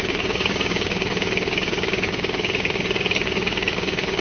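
A vehicle engine idling steadily close by, with a fast even pulse of firing strokes under a steady high drone.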